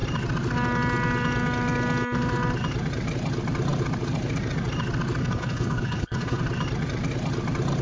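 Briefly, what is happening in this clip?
Steady low rumble of a fishing boat's engine.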